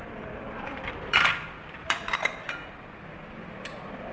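Glass petri dishes and glass flasks clinking against each other and a metal tray as they are set down and arranged. The sharp ringing clinks come one at a time: the loudest about one and a half seconds in, a quick run of several a little after two seconds, and a last one near the end.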